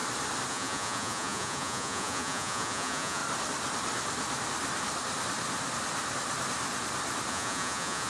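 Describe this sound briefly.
Weaving looms running in a weaving shed: a loud, steady, dense mechanical noise that does not let up.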